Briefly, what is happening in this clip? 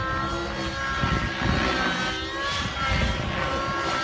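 Synergy N7 radio-controlled helicopter flying aerobatics overhead, its engine and rotor whine rising and falling in pitch continuously with the manoeuvres.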